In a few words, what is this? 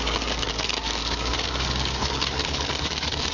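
motorcycle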